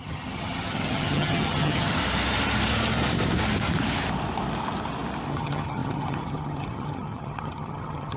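2012 Ford F-150's 5.0L V8 gas engine running, growing louder over the first three or four seconds, then settling to a steadier, quieter run.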